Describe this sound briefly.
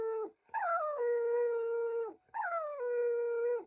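A dog howling: about nine long, held howls one after another, each ending in a falling pitch, the later ones shorter.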